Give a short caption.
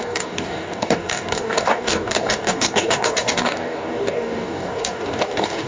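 Front depth-adjustment knob of an electric hand planer clicking through its detents as it is unscrewed.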